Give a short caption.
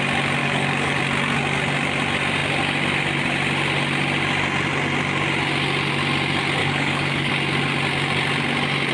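Kartar 50 hp tractor's diesel engine running steadily under load as it drives an 8-foot rotavator through the soil.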